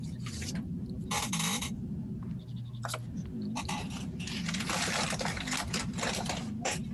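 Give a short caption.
Crayon scribbling on paper.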